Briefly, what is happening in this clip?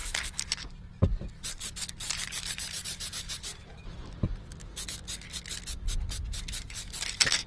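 Aerosol spray-paint can hissing in repeated bursts.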